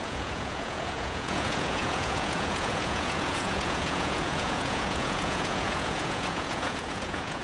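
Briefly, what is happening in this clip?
Match factory machinery running.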